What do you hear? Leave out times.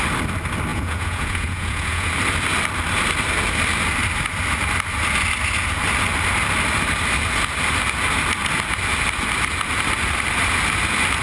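Loud, steady freefall wind buffeting the camera's microphone, a continuous rushing noise from falling through the air at terminal speed.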